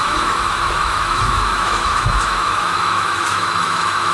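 Hands squishing marinated fish pieces through thick gram-flour batter, a few soft wet squelches over a steady background hiss.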